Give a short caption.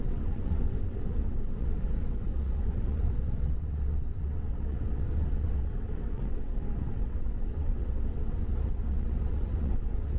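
Double-decker bus driving, heard from on board: a steady low rumble of engine and road noise.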